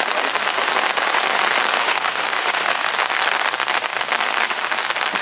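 Rain falling steadily: a dense, even patter of many small drops.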